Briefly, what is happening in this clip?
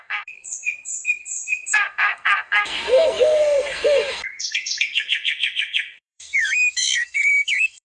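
Bird songs and calls in quick succession, starting with a great tit's chirps and whistled phrases. Later come rapid trills, repeated chirps and harsh buzzy calls.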